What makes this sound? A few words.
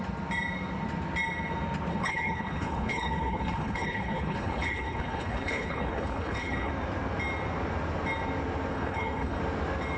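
train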